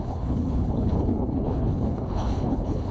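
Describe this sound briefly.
Strong wind blowing across the microphone over the rush and splash of choppy water against a Mirror sailing dinghy's hull as it drives through the waves, with spray coming over the bow.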